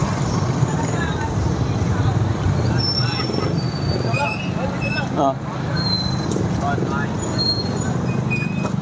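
Steady street traffic noise with motorcycle tricycle engines running close by, a constant low hum, and faint voices in the background. A few brief high chirps come through now and then.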